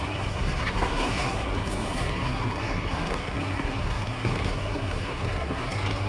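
Truck driving slowly on an icy, slushy road, heard from inside the cab: a steady low engine hum with tyre and road noise, and a few faint sharp clicks.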